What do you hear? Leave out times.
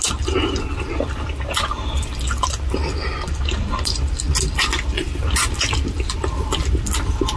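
Close-miked eating sounds: wet chewing, lip smacks and small clicks from two people eating grilled chicken and bangus (milkfish) with their hands.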